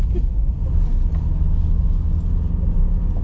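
Motor vehicle running at a steady pace: a continuous low engine drone with road rumble.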